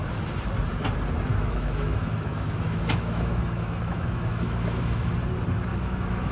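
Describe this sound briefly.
A bus engine and its road noise, heard from inside the bus as it drives a rough dirt mountain road: a steady low drone.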